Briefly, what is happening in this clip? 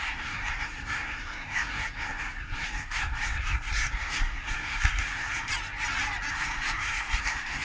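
A large flock of geese honking continuously as it flies over, many birds calling at once.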